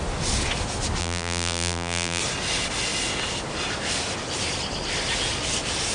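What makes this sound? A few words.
axe handle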